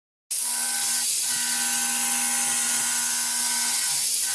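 CNC vertical mill's spindle running with a steady whine and hum as a thread mill cuts threads in a brass ring. It starts suddenly about half a second in, with a faint swish twice, about three seconds apart.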